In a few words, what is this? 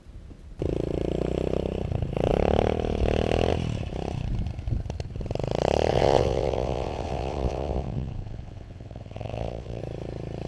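dirt bike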